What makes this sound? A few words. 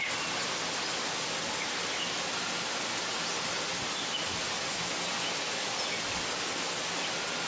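bird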